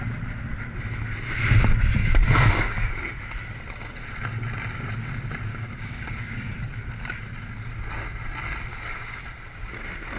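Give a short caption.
Ski-slope descent heard from a rider-worn camera: edges scraping and hissing over packed, groomed snow, with wind buffeting the microphone. The noise swells with several turns.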